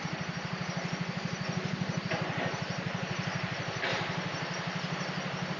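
A low, rapidly pulsing engine throb that swells and then eases, over the steady hiss of falling rain, with one sharp tap about four seconds in.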